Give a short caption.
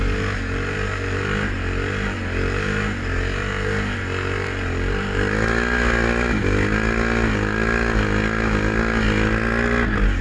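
Can-Am Renegade 1000 ATV's V-twin engine running under throttle, its note rising and falling as the rider works the throttle.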